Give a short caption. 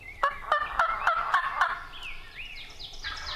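A wild turkey gobbler gobbling again and again: a rapid rattling gobble a couple of times early on.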